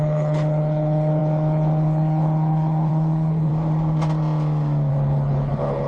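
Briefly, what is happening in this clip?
Subaru STi race car's turbocharged flat-four engine heard from inside the cabin, running hard on track.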